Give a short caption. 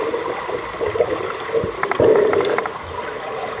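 Water gurgling and trickling in a steady wash.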